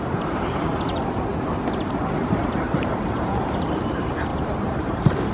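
Steady outdoor background noise over a training pitch, with a few dull thuds of footballs being kicked, the two sharpest close together near the end.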